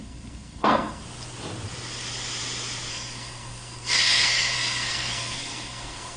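A single sharp knock about a second in, followed by a steady low hum; around four seconds in, a short hissy breath, a person exhaling through the nose.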